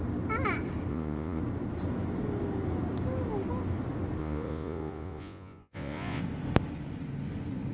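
Steady low rumble of a moving car's cabin, with a small child's voice making soft, scattered vocal sounds. The sound cuts out for a moment about five and a half seconds in, and a single sharp click follows about a second later.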